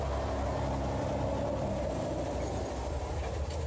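Diesel engine of a big semi truck pulling a loaded flatbed trailer past close by: a deep, steady engine note with heavy road and tyre noise. The engine note drops back about a second in as the tractor goes by and the trailer's wheels roll past.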